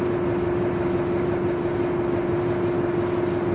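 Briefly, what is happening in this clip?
1994 TMC RTS transit bus with a Detroit Diesel Series 50 four-cylinder diesel and Allison V-731 transmission, running steadily with a strong hum that holds one pitch, with no gear changes or revving.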